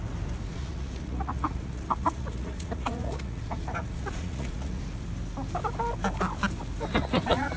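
A small flock of chickens clucking as they feed on scattered mealworms, short calls coming here and there and growing busier near the end.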